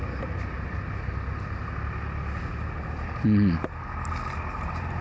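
Steady low background rumble with faint steady tones above it, and a man's brief vocal sound about three and a half seconds in.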